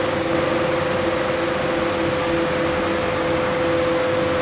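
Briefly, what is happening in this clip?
A machine running steadily: an even whir with a constant hum and a faint pulsing under it.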